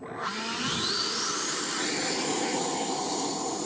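Sebart Avanti model jet's electric ducted fan spooling up to full power: a rising whine starts about a third of a second in, climbs for about a second and a half, then holds as a steady high whine over a loud rush of air as the jet begins its takeoff roll.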